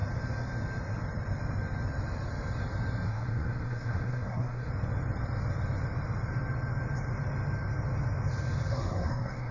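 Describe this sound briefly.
Pacific National NR class diesel-electric locomotives, V16 diesel engines, passing in multiple with a steady deep engine rumble that grows slowly louder, and a thin whine slowly rising in pitch.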